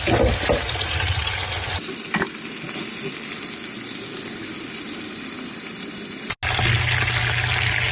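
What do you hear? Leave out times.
Pieces of beef rib sizzling in hot oil in a frying pan, a steady frying hiss with a dozen or so short knocks and clatters as pieces go into the pan.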